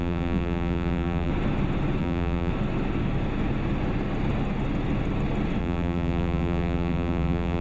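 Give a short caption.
Helicopter engine and rotor noise heard from inside the cabin: a loud, steady drone with an even hum that does not change.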